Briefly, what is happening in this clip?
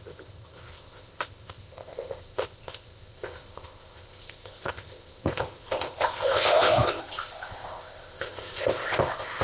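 Steady high-pitched insect chorus, with scattered light knocks of plastic basins and a dipper.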